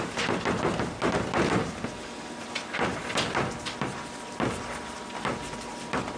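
Chalk writing on a chalkboard: a run of irregular sharp taps and short scratches, about three a second, as characters are written stroke by stroke.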